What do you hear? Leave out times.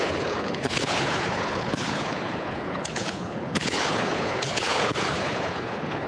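Display fireworks (1.3G aerial shells) bursting overhead in rapid, nearly continuous succession: a dense barrage of bangs with hardly a pause.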